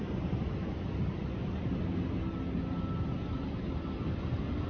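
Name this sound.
engine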